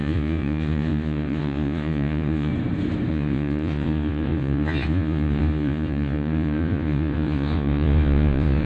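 Steady low rumble of a moving vehicle heard from inside the cabin: engine and tyre noise on the road at a constant speed, with one brief higher sound about four and a half seconds in.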